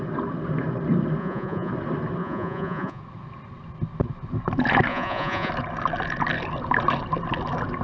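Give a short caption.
Underwater swimming-pool sound picked up by a submerged camera: a steady muffled churning wash with a low hum.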